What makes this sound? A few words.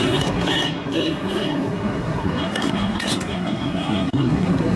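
road traffic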